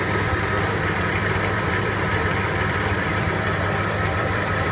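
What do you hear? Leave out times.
Metal lathe running with a steady motor hum and high whine while the tool cuts a steel part.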